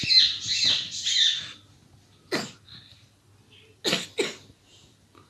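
A rose-ringed (ringneck) parakeet chatters in high, warbling calls for about two seconds. Then come three short, sharp sounds: one near the middle and two in quick succession a little later.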